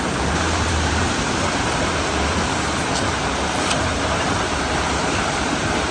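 Chicken pieces deep-frying in a large pan of hot oil, a steady sizzling and bubbling, with a couple of light clicks from a metal utensil.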